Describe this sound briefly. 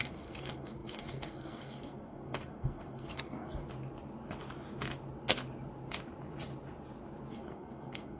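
Trading cards being handled and sorted by hand, sliding against each other, with scattered sharp clicks and snaps of card edges. A low steady hum runs underneath.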